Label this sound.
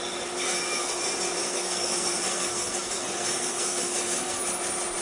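bandsaw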